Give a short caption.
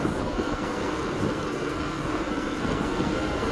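Motor vehicle running with steady road and engine noise.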